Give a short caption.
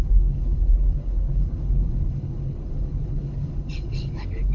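Steady low rumble of a Mazda3's engine and tyres heard from inside the cabin as it drives slowly along.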